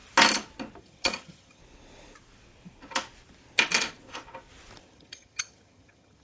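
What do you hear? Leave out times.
Sharp metallic clinks and clacks of a scooter's front disc brake pads and caliper being handled and knocked together, about seven in all.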